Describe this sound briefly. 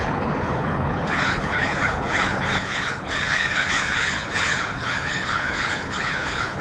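A flock of crows cawing continuously, many calls overlapping into a dense din that never lets up: the agitated calling of a prolonged crow fight among birds circling overhead.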